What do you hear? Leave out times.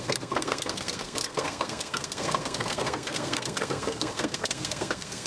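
Heavy rain beating on a vehicle in a thunderstorm downburst: a dense, steady clatter of countless small hits.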